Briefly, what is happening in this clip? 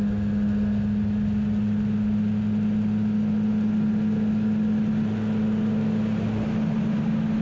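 Yamaha T-MAX 530 maxi-scooter's parallel-twin engine pulling hard under full-throttle acceleration from about 90 to 165 km/h, its note holding steady and rising only slowly in pitch as the automatic belt transmission keeps the revs high.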